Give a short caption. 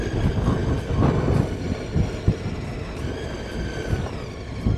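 Motorcycle engine running while riding, under heavy wind buffeting on the microphone.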